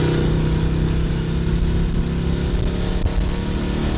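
Car engine heard from inside the cabin while driving. Its note rises briefly near the start, then holds a steady drone over low road rumble.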